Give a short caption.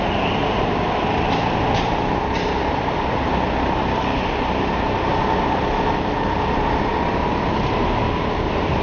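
Indoor racing kart running at race pace, recorded on board: a constant rush of motor, tyre and wind noise with a whine whose pitch slowly rises and falls as the kart speeds up and slows through the corners. A few sharp knocks come through along the way.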